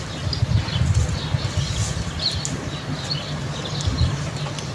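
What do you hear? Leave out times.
Small hand cultivator scraping and scratching through garden soil as a sowing furrow is drawn, over a low rumble, with birds chirping faintly in the background.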